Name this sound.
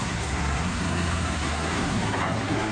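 diesel engine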